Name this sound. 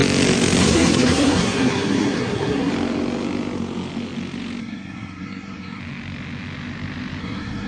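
go-kart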